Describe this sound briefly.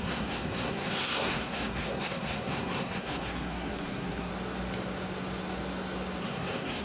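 Toothbrush bristles scrubbing back and forth on a thinner-wetted circuit board, cleaning off flux residue after soldering, in two spells of fast, evenly repeated strokes.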